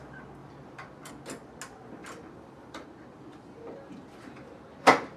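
Light clicks and taps of a razor blade working under a sliding screen door's spring-loaded roller wheel at the frame's bottom corner, then one sharp, loud click about five seconds in as the roller snaps up over the track and seats on it.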